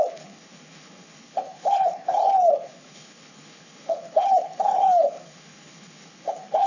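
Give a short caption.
Spotted dove cooing.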